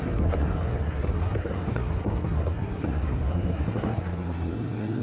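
John Deere Gator utility vehicle driving along a rough farm road: the engine runs under heavy wind buffeting on the microphone, with scattered rattles and knocks from the ride. Near the end a steady humming tone comes in.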